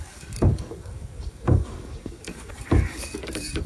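Three dull thumps on a small wooden boat, about a second apart, with a brief higher rasp around three seconds in.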